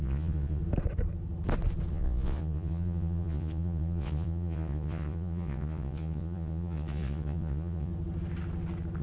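Chevrolet Silverado pickup idling steadily, with scattered knocks and clatter of gear being handled at its rear hitch rack. A louder burst of knocking comes about a second in.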